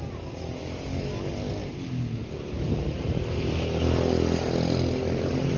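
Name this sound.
vehicle engine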